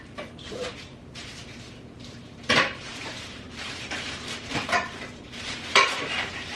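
Metal parts of a basketball hoop kit clinking and clanking as they are handled and set down, with a few sharp knocks, the loudest about two and a half seconds in and about five and a half seconds in.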